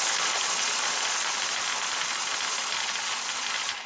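Compressed-air blow gun blasting a steady hiss of air into a plastic bottle raffle machine, whirling the small balls inside; the air cuts off near the end.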